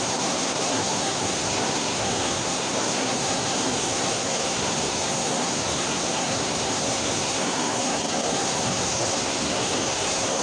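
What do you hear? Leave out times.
Rain-swollen waterfall pouring into a rocky stream: a loud, steady rush of falling and churning water.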